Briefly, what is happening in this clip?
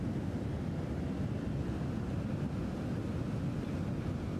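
Steady, loud rushing noise, heaviest in the low end: wind buffeting the microphone along with a flowing river.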